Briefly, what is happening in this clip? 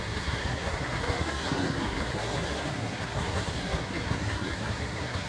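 A string of Herzog open-top freight cars rolling past close by: a steady rumble of steel wheels on rail, with clickety-clack as the trucks cross rail joints.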